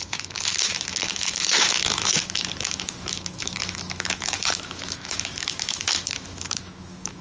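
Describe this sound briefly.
Foil-wrapped Pokémon booster pack being torn open and crinkled by hand.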